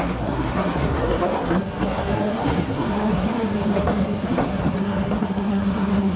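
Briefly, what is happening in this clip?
Diesel railcar engine idling with the train standing still.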